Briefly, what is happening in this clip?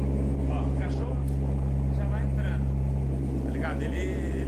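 Chevrolet Corvette C7's 6.2-litre V8 idling steadily just after being started.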